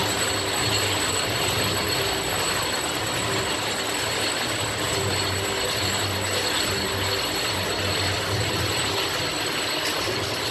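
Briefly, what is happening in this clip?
Chain lift of a Rocky Mountain Construction single-rail roller coaster hauling a loaded train up the lift hill: a steady mechanical clatter of chain and anti-rollback ratchet.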